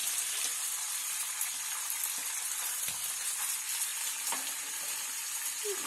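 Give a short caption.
Boiled macaroni sizzling in hot oil as it is added to a kadhai of fried onions and green chillies, with a spoon scraping and clicking against the plate and pan as the pasta is pushed in and stirred.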